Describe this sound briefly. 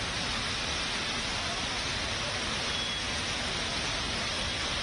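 Steady hiss of heavy rain and traffic on waterlogged roads, with cars and motorbikes driving through the wet.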